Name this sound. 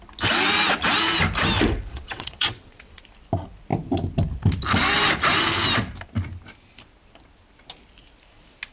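cordless drill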